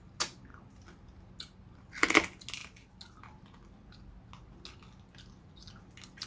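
Boiled crab shells and legs cracked and pulled apart by hand, with close-up eating sounds: a scatter of short cracks and snaps, the loudest a little under two and a half seconds in.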